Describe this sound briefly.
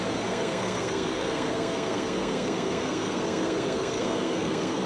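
Turbofan engines of a taxiing C-17 Globemaster III running, a loud high whine of several tones that slowly falls in pitch.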